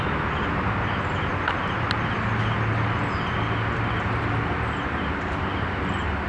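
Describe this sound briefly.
Outdoor ambience.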